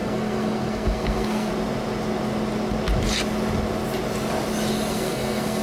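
Steady low machine hum in a room, with a few faint clicks and a brief soft hiss a little under three and a half seconds in.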